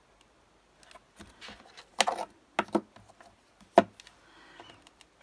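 Round metal magnets picked up and set down onto a magnetic craft board to hold a card panel in place: a string of sharp clicks and knocks with softer sliding between them, the sharpest about three and a half seconds in.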